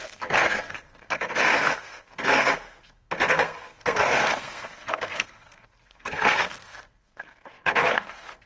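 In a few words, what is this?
snow shovel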